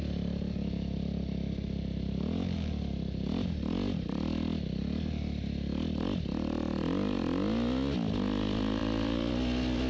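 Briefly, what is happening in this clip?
Dirt bike engine heard close up from on the bike, revving up and down repeatedly as the rider works the throttle and gears under load.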